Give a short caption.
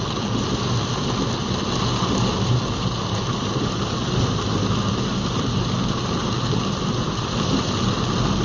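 Heavy rain falling on a moving vehicle, heard from inside the cab, over steady engine and road noise.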